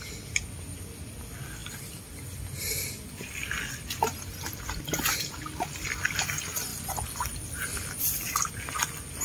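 Water splashing and dripping in small, irregular splashes as a fishing net is pulled and handled in shallow water.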